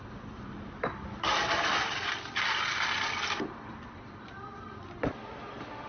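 Ice cubes rattling into a plastic cup in two scoops, each about a second long, after a short click. Near the end comes a single sharp knock, like a cup set down on the counter.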